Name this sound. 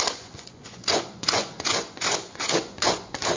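rasp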